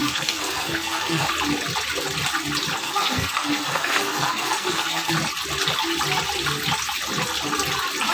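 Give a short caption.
Water from a grooved stone water-wall fountain pouring from small spouts into the pond below.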